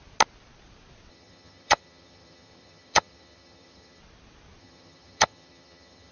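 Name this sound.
computer mouse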